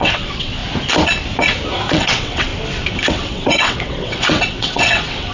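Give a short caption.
Cleaver chopping green chili peppers on a thick wooden chopping block.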